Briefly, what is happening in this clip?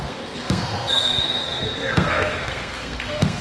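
Basketball bouncing on a hardwood gym floor in irregular thumps.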